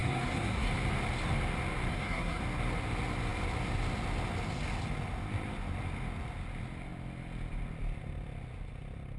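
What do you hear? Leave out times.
Dirt bike engine heard from the rider's helmet, running steadily at speed with loud road and wind hiss.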